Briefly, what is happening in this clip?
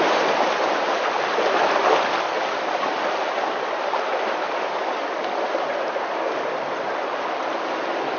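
Sea waves washing on a shore, rising and falling in slow swells.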